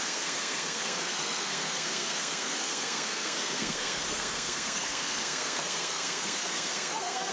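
Steady rush of flowing river water in a rocky canyon pool, loud and unbroken, with a brief low thump about three and a half seconds in.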